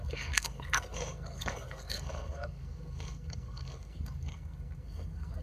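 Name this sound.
chewing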